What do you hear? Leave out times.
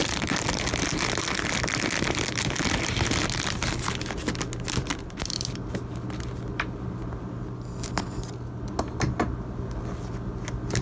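Clear cellophane packaging around a stack of mini journal cards crinkling and crackling as it is handled and torn open.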